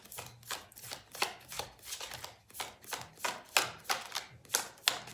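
A deck of tarot cards being shuffled by hand in an overhand shuffle: a steady run of short card slaps, about three a second.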